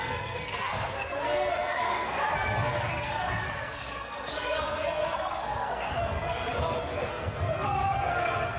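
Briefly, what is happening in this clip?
Basketball dribbled and bouncing on a hardwood gym floor during play, under constant voices and shouts from spectators and players, in a reverberant gymnasium.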